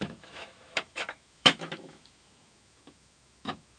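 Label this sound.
hand saw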